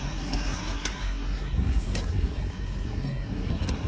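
Car interior noise while driving: a steady low rumble from the road and engine, with a few faint clicks and one louder low thump near the end.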